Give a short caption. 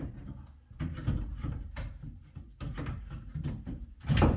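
A pry bar levering painted wooden closet trim off the wall: irregular knocks and cracks of metal and wood as the trim is worked loose.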